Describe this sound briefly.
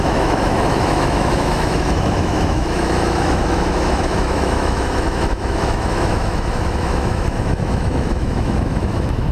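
Go-kart engine heard onboard at racing speed, its pitch rising on the throttle and falling off for the corners several times over, with wind rushing across the microphone.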